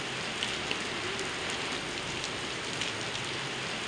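Steady rain falling on a street and pavement, with individual drops ticking close by.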